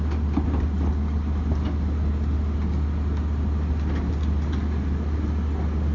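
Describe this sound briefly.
Crane Carrier garbage truck's diesel engine running steadily, with sharp metal clanks and bangs as wheeled carts are hooked onto the Leach rear-loader's tippers and dumped into the hopper.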